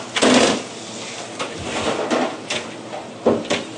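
Dehydrator trays being handled and set out on a worktable: a louder brushing scrape about half a second in, then scattered light clicks and taps.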